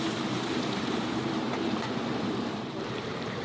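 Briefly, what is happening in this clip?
Hot oil sizzling steadily as chicken fries in a cast-iron cauldron, with three short sharp knocks.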